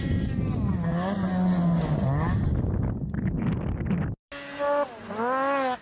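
Snowmobile engines revving hard across two cut-together clips, with an abrupt break about two-thirds of the way through. In the second clip the engine pitch swings up and down, then slides downward near the end.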